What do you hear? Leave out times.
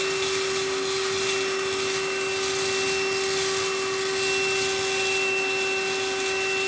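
Handheld vacuum cleaner switched on.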